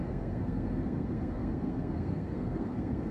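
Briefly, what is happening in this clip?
Steady roar of jet engines and rushing air inside an airliner cabin, descending on approach to landing.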